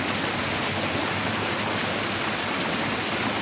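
Steady rush of water flowing along a small stone-lined irrigation ditch.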